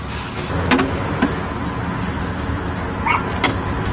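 One-handed slingshot shooting: two sharp snaps, about a second in and again near the end, over a steady low rumble.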